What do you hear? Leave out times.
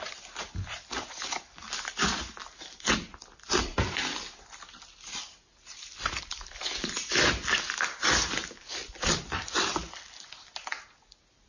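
Thick slime mixed with clay and glitter being squeezed, kneaded and stretched by hand, giving an irregular run of sticky crackles, pops and squelches.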